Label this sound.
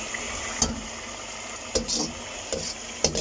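ladle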